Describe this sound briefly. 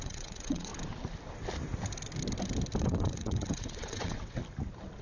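Wind buffeting the microphone on an open boat at sea, an uneven low rumble that swells and eases.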